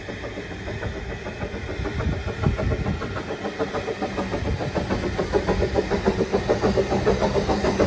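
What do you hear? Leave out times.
Narrow-gauge steam locomotive approaching and passing on the adjacent track.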